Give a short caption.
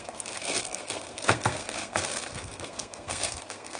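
Thin clear plastic bag crinkling and rustling in irregular handfuls as a toy car is unwrapped by hand, with one dull low thump late on.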